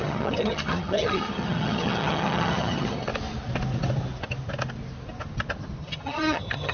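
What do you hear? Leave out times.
Road traffic passing, with several short vehicle horn toots.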